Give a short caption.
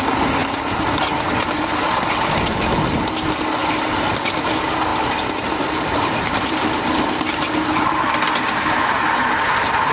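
Small-gauge railroad train running along the track: a steady rumble and rattle of the locomotive and its wheels on the rails.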